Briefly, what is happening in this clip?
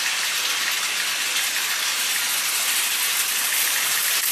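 Ground beef frying in a pan on the stove, a faint steady sizzle.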